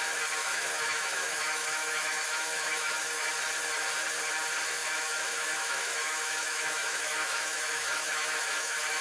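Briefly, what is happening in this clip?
Angle grinder running with an 8 mm dry drilling bit cutting into hard ceramic tile.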